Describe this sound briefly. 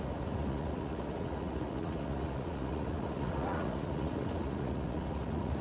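Car driving along a paved road, heard from inside the cabin: a steady low rumble of engine and tyre noise, with a few faint knocks.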